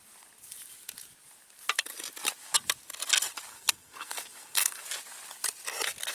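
Small digging spade cutting into turf and flinty soil: a run of crunching scrapes and gritty clicks as the blade is pushed in and levers earth out. The noises come thickly from about one and a half seconds in.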